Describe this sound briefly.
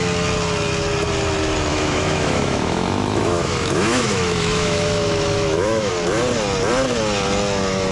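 Honda TRX250R's two-stroke single-cylinder engine riding along, revving up and dropping back repeatedly as it is throttled and shifted.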